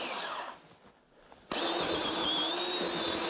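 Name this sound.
chainsaw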